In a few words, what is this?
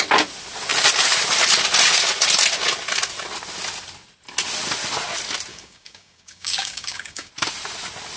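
plastic packet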